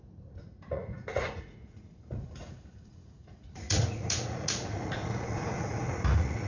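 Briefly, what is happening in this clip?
A knife scraping chopped tomato, onion and garlic off a wooden cutting board into a stainless steel pot, with soft knocks and scrapes.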